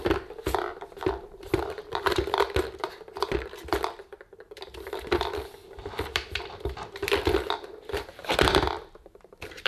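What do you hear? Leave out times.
Plastic balls rolling around the tracks of a three-tier plastic ball-track cat toy as a cat bats at them, with many irregular knocks and clicks of ball on plastic.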